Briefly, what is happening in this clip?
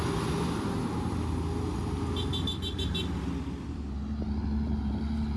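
Heavy diesel truck engine running as a steady low drone.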